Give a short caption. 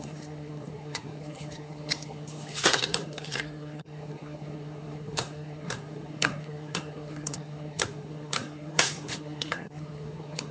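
Slime being worked by hand and spoon.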